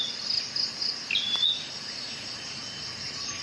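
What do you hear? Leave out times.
Steady chorus of insects chirping in a continuous high pulsing trill.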